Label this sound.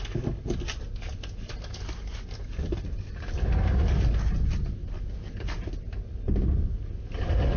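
food bag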